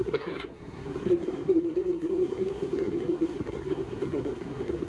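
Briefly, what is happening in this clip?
Fire-extinguisher waste-oil stove burning under forced air from its blower pipe, giving a steady deep rumble.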